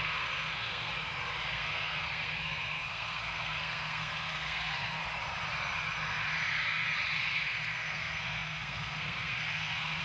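Airbus A319's twin jet engines running at low power as the airliner taxis slowly: a steady engine whine over a low hum, swelling slightly about six and a half seconds in.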